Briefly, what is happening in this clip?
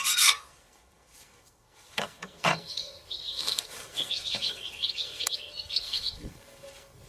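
Paper towel rubbed across a steel camping griddle plate to wipe off cooking grease.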